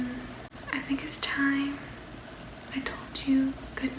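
A woman whispering and speaking softly in ASMR style, in short phrases with pauses.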